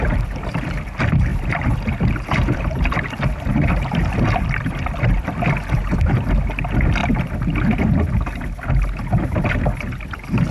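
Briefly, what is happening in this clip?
Kayak paddling: a double-bladed paddle dipping into the river, stroke after stroke, with splashing and water washing along the hull.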